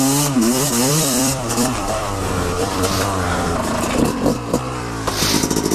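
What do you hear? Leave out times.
Yamaha dirt bike engine on the trail.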